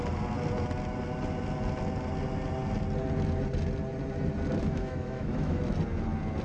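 Mercury outboard racing engine of a Formula Powerboat tunnel hull running hard at racing speed, heard from inside the cockpit under a heavy rush of wind and water; the engine note holds fairly steady with small rises and dips.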